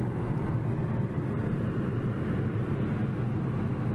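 Steady low road and engine rumble heard inside a moving car's cabin at highway speed. It cuts off abruptly just before the end.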